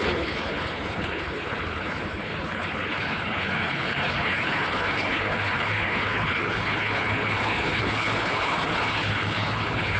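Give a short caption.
Steady rumble and hiss of background noise.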